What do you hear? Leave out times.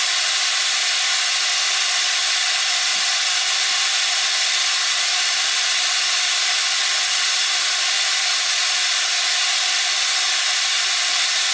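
Steady, even hiss that does not change throughout.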